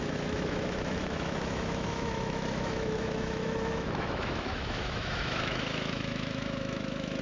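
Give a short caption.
Sodi rental kart's small engine running at speed on track, heard from on board the kart.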